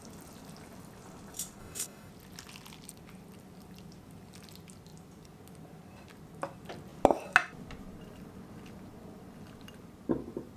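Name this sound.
water tap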